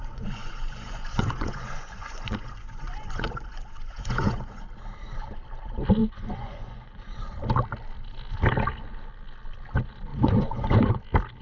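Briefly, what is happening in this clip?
Water gurgling and bubbling irregularly around the camera over a steady low rumble, with many short uneven splashy pulses.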